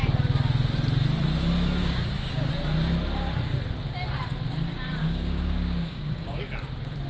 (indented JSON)
{
  "title": "Yongle Rd., Tongluo Township - Small town market",
  "date": "2017-02-16 10:04:00",
  "description": "Market selling sound, Small town market, Traffic sound",
  "latitude": "24.49",
  "longitude": "120.79",
  "altitude": "154",
  "timezone": "Asia/Taipei"
}